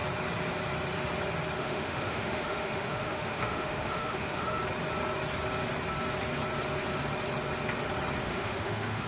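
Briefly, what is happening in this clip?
A band sawmill running.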